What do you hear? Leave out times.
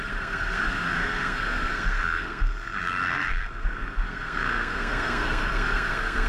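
Motocross bike engine heard from the rider's helmet, revs rising and falling as the throttle is worked, with two short breaks in the sound.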